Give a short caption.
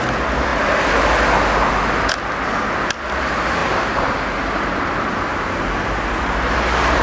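Steady road-traffic rumble and hiss.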